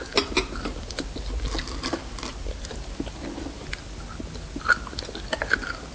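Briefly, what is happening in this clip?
A child chewing and crunching candy-shelled M&M's milk chocolate candies, with scattered sharp clicks as pieces are picked out of ceramic bowls.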